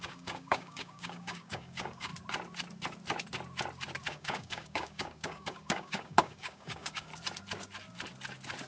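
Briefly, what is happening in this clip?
Wooden pestle pounding chilies, garlic, salt and tomato in a wooden mortar.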